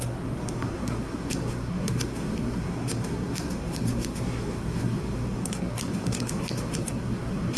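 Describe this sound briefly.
Thinning shears snipping at a fly's blue Flashabou wing: a string of faint, sharp, irregular clicks.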